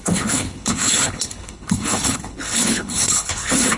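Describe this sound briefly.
An inked brayer rolled back and forth over a silicone baking tray, spreading ink: a rubbing, rolling noise broken by many irregular clicks.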